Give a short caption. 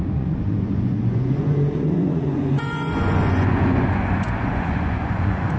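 Road traffic noise.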